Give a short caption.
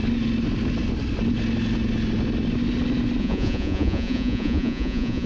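KTM Adventure R motorcycle's parallel-twin engine running steadily while riding, with road and wind noise.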